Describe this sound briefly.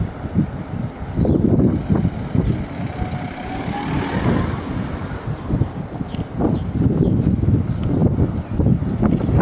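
Wind buffeting the microphone of a camera riding along on a moving bicycle, a low uneven rumble that swells and dips. Short high chirps come and go faintly above it.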